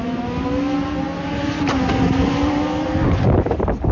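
Race car engine working hard up a hillclimb stage, holding a steady note, then a loud rush as the car passes close about three and a half seconds in.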